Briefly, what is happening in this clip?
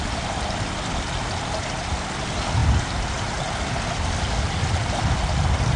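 Fountain water running steadily as it spills over the rim of the pool into the surrounding trough, with irregular low rumbles coming and going.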